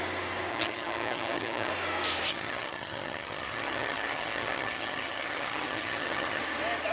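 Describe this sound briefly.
Lorry's diesel engine running steadily to drive a truck-mounted knuckle-boom crane's hydraulics.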